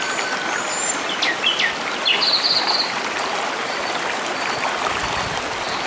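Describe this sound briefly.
A shallow forest river flowing over stones, with small birds chirping and trilling above it at intervals.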